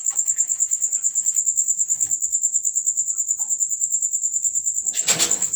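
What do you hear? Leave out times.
Crickets trilling steadily in one high, continuous pulsing note.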